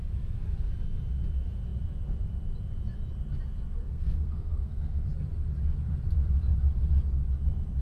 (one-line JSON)
{"title": "vienna, rathausplatz, tram - wien, rathausplatz, strassenbahn", "date": "2008-05-20 23:40:00", "description": "international city scapes - social ambiences and topographic field recordings", "latitude": "48.21", "longitude": "16.36", "altitude": "187", "timezone": "Europe/Berlin"}